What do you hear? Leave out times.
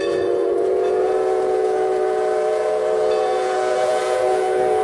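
Everett Railroad No. 11, a 2-8-0 steam locomotive, blowing its chime steam whistle in four blasts (long, long, short, long), the grade-crossing signal, as it comes up and passes. Before the whistle, the locomotive's running noise grows as it approaches.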